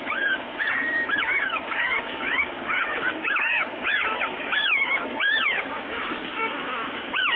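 Newborn puppies whimpering and squeaking: many short, high cries that rise and fall, several a second and often overlapping, pausing briefly about five and a half seconds in before a few more.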